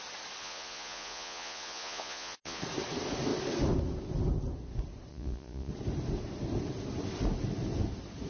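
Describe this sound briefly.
Steady rain with thunder rumbling in long rolls.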